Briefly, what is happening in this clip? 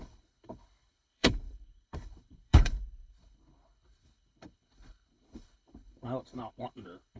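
Plastic dashboard trim on a Ford F-150 being pressed back into place by hand: scattered clicks and light knocks.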